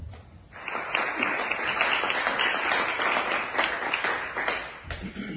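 Audience applauding, starting about half a second in and dying away near the end.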